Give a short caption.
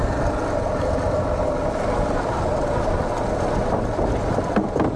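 Suzuki DR motorcycle's engine running at a steady cruising pace on a dirt trail, under a heavy rumble of wind and track noise.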